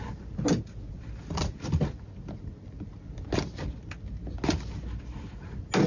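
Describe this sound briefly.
Handling noises as a small cardboard product box is lifted out of bubble wrap and turned in the hands: a handful of short, separate knocks and rustles.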